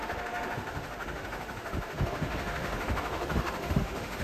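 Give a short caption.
Carriage of a steam-hauled heritage train running along the line, heard from an open carriage window. The wheels clatter over the rails under a steady rush of track and wind noise, with irregular low surges throughout.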